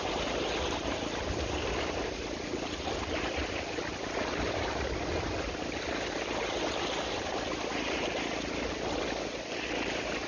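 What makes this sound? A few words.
wind and water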